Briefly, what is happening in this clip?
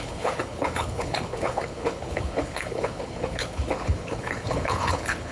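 A person biting and chewing crispy deep-fried pork intestine: a continuous run of many quick crunching crackles, with pieces torn off by hand between bites.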